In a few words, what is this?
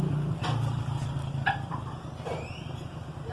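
vehicle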